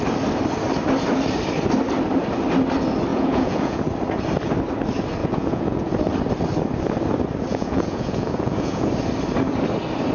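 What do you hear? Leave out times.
Passenger train running along the track, heard from a carriage window: a loud, steady rumble of wheels on rails with no letup.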